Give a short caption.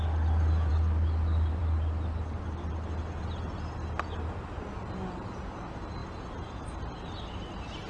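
Outdoor ambience of small birds chirping over a steady background hiss.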